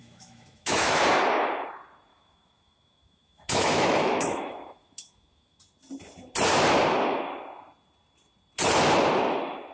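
Kel-Tec Sub2000 Gen 3 carbine firing four single shots a few seconds apart, each very loud, with a long echoing tail off the steel-plated walls of an indoor range booth. A few much fainter sharp clicks sound between the second and third shots.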